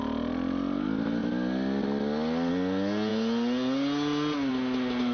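Husqvarna TE250i two-stroke fuel-injected engine under gradually opened throttle, its revs climbing slowly for about four and a half seconds, then dropping sharply and holding steady at a lower pitch.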